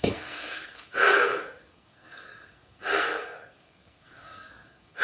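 A man breathing hard through his mouth, catching his breath after exertion. Deeper breaths come about every two seconds, with fainter ones between.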